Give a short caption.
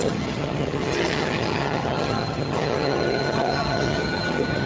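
Busy market hall din: a steady wash of background noise with faint distant voices and a few sharp knocks.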